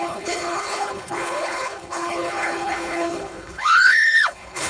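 Diesel freight locomotive's multi-tone air horn sounding long warning blasts as it nears a grade crossing, a chord of several steady tones that breaks off briefly about a second in and stops after about three and a half seconds. About four seconds in comes the loudest sound, a brief high-pitched cry that rises and then falls in pitch.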